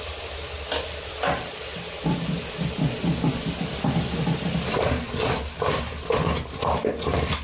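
Boiled cassava pieces knocking about inside an aluminium pot as the pot is gripped and shaken. It begins with two sharp taps, then turns to a soft clatter that grows louder and settles into about two knocks a second.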